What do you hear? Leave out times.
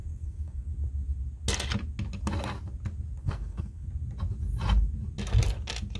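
Small plastic Lego pieces being handled and snapped together: scattered sharp clicks and light rattles.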